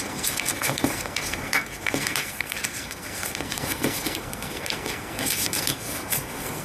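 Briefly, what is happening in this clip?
A square sheet of origami paper being folded and creased by hand: crisp paper crackles and rustling as folds are turned and pressed flat.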